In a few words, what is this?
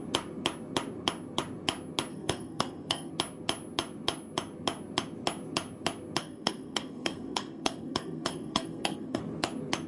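hammer on anvil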